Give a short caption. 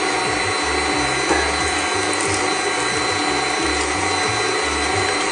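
Planetary stand mixer's motor running steadily at low speed, its beater turning through muffin batter, with a thin high whine over the motor hum.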